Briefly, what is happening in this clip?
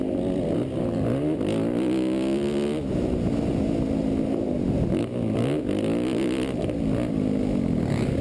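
Motocross bike engine at race pace, its pitch climbing and dropping over and over with throttle and gear changes. The sound is muffled, with little above the low and middle range.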